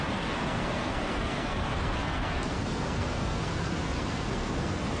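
Tenaya Creek's white-water rapids rushing over boulders: a loud, steady roar of fast-flowing water.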